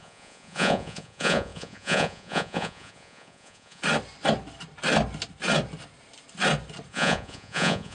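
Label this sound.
knife carving wood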